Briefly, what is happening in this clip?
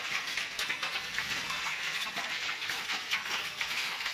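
Hailstorm: hail and heavy rain pelting wet paved ground, a dense, steady patter of countless small impacts.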